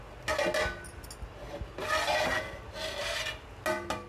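Aluminium lid scraping against the rim of a large aluminium cooking pot as it is worked off with a cloth, with several sharp metallic clanks that ring briefly, one near the start and two near the end.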